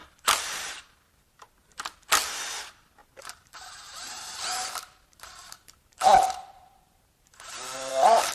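Cordless Milwaukee Fuel impact wrench run in four short bursts on bolts inside the bottom end of a Mazda 2.3L MZR engine, with one sharp metal clank between the last two.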